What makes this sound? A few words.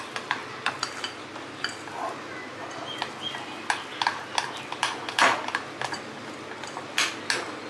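spoon stirring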